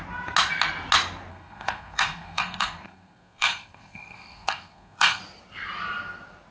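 Steel shackle of a rusty padlock jiggled and pulled against the lock body, clicking sharply about a dozen times at uneven intervals, then a brief faint scrape; the shackle is still stuck.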